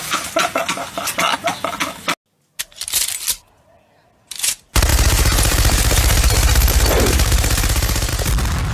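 A man laughing, then after a short pause a long burst of rapid machine-gun fire that gradually fades away.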